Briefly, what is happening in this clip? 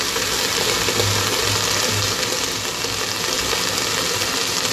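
Freshly washed mustard, spinach and fenugreek leaves sizzling steadily in hot mustard oil in a pressure cooker. The water on the wet greens hisses as it meets the oil.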